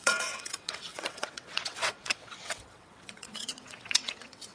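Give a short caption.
Irregular clicks and clatter of kitchen scissors, chopsticks and shells against a metal hotpot as seafood is cut up and picked out, with brief snatches of voice.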